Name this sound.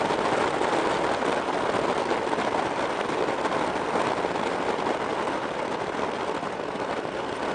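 wind noise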